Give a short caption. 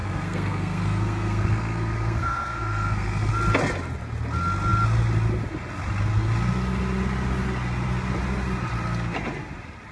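John Deere 310SG backhoe loader's four-cylinder diesel engine running as the machine is driven, its speed rising and falling.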